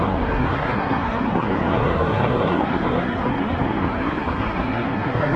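Steady outdoor street noise: an even wash of traffic sound with no distinct events.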